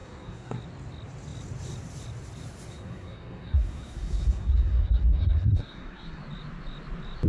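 Insect chirping steadily, faint high pulses at about three a second, with irregular low rumbling about halfway through. Near the end a steady low vehicle rumble starts abruptly.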